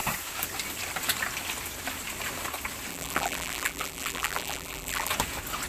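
Hands kneading and squeezing shredded banana blossom in water in a stainless steel pot: wet squelching and light splashing with many small scattered clicks. The blossom is being wrung to wash out its sap.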